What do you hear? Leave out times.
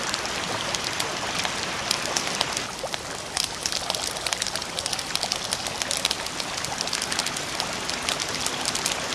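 Steady rain falling, an even hiss dotted with many small drop clicks.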